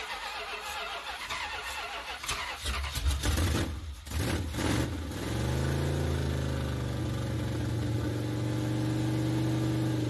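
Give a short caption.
Mopar big-block V8 in a Dodge Ramcharger on its first start with a freshly installed Carter Thermoquad carburetor, its float bowls primed by hand and its choke not connected.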